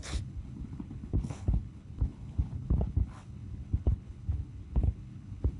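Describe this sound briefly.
Fine-tip Sharpie pen drawing on paper: a run of short scratchy strokes and taps as it traces squiggly lines, over a steady low hum.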